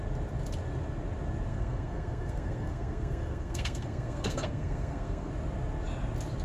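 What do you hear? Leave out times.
Steady low mechanical rumble, with scattered sharp clicks and one louder knock late on from hands working among the wiring and conduit of the control box.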